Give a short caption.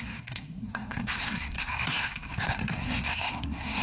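Scraping and rubbing of toy kitchen things handled close to the microphone in pretend cutting, with many small clicks and knocks.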